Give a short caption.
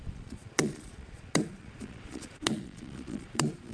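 Axe chopping into a felled log.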